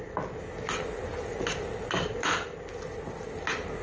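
A metal spoon knocking and scraping against a ceramic dish while stirring a chicken and mashed potato mixture: about seven irregular clinks, the loudest pair about two seconds in.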